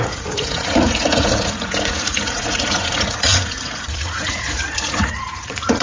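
Tap water pouring into an aluminium pot of dried chiles in a sink, filling it to soak them. A metal spoon knocks against the pot a few times.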